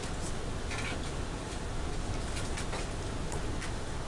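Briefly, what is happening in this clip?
Room tone of a classroom during silent seatwork: a steady low hum with scattered, irregular light clicks and taps.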